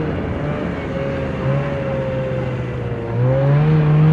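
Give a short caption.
Engine of the vehicle towing the sofa sled, running continuously and repeatedly revving up and easing off.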